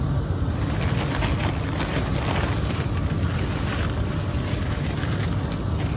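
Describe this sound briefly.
A plastic bag and snack packets crinkling and rustling on and off as they are handled, over a steady low rumble.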